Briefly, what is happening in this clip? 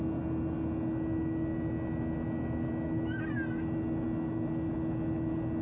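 Cabin noise of a Boeing 737-800 in its climb after takeoff.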